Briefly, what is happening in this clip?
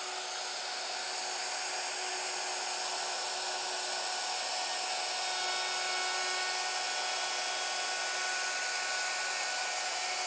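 Electric plunge router set to a mid speed, running with a steady high whine as its bearing-guided bit cuts along the edge of a wooden board.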